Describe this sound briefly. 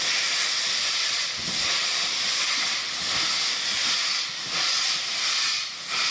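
Steam locomotive venting steam.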